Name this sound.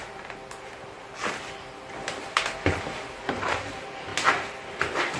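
footsteps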